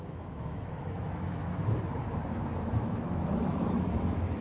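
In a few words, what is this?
car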